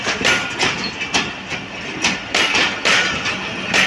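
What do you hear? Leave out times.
Passenger train coaches passing at speed: the steel wheels clatter over the rail joints in a fast, steady clickety-clack.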